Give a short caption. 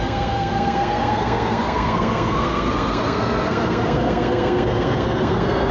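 R42 subway garbage train pulling away in the tunnel.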